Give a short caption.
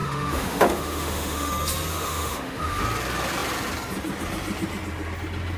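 Curotto-Can front-loader garbage truck working at the kerb.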